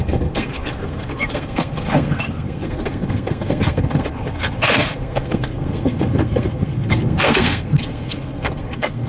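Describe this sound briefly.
Light clicks and knocks of PVC ceiling panels being handled and pressed into place.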